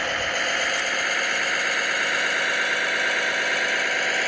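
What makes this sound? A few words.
RC truck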